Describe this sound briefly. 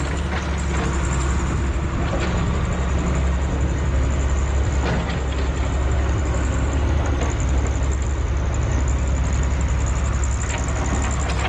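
Heavy diesel engines of a Hitachi excavator and a dump truck running steadily at close range, with occasional sharp knocks scattered through.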